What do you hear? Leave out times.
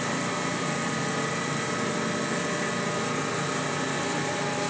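CNC milling machine cutting a metal block under flood coolant: a steady machining whine of several held tones over a dense hiss.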